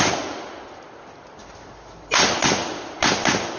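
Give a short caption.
Handgun shots fired in quick strings.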